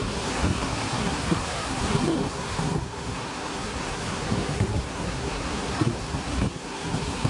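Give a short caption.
Indian Ocean surf breaking and washing up the beach in a continuous rush, with wind buffeting the microphone.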